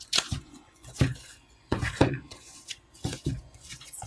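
Foam packaging sleeve being handled and its tape peeled off, making several short crinkling rustles about a second apart.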